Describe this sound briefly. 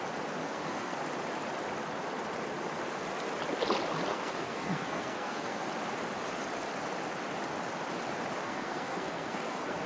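Steady rush of a flowing river, with three short splashes.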